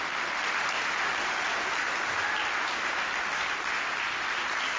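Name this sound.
applause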